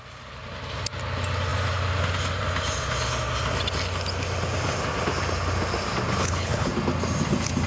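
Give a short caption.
Two DE10 diesel-hydraulic locomotives with V12 diesel engines running double-headed, hauling old-type passenger coaches past.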